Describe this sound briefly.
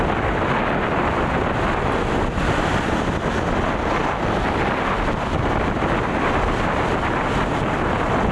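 Steady rush of wind buffeting the microphone, mixed with the road noise of travelling along a busy road.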